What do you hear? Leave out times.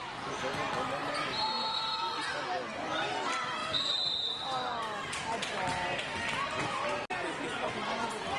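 Basketball dribbled on a hardwood gym floor amid steady chatter and shouting from players and spectators, echoing in a large hall. About six brief high-pitched chirps cut through at intervals.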